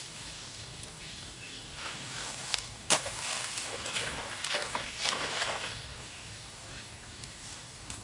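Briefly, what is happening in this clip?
Macaques moving in shallow pond water.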